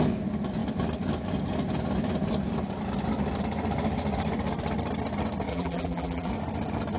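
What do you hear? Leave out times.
Nitrous Fox-body Mustang drag car's engine running steadily in the lane.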